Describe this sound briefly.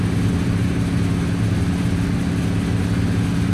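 A loud, steady mechanical hum with a low drone that does not change.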